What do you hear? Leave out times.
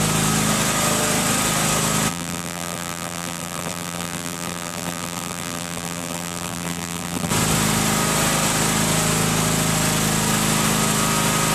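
Air Horse aircraft tug's small engine running steadily as it tows a Beechcraft across the hangar floor.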